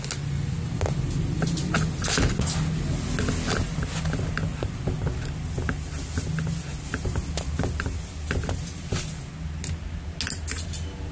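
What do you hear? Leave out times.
Irregular small clicks and taps of a screwdriver working a screw through a metal caster's mounting plate into a plastic base.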